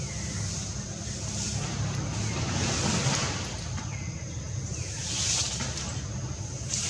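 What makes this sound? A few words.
engine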